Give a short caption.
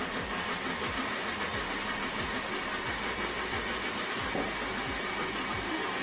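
Countertop jug blender running steadily, its motor blending soaked black-eyed beans with only a little water, just enough for the blades to keep turning.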